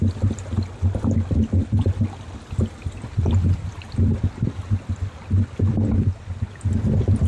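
Shallow, rocky river trickling, with irregular low thumps and rumble on the microphone throughout.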